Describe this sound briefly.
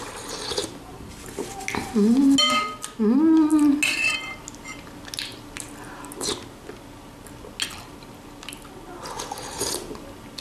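A metal spoon clinking and scraping against a glass bowl as broth with broccoli is scooped up, in scattered sharp clicks, some ringing briefly.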